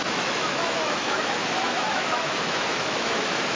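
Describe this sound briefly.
Steady roar of a cascading waterfall, water rushing over rock ledges.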